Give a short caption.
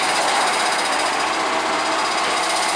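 Iveco Acco garbage truck's diesel engine running steadily as the truck moves slowly along the kerb.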